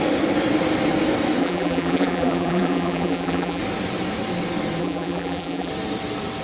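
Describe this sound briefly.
Hong Kong MTR Island Line M-Train running in the tunnel, heard from inside the car.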